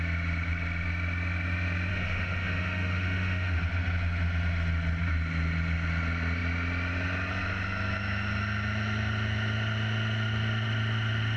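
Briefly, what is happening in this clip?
Motorcycle engine running steadily under way, heard close up from a camera mounted on the bike.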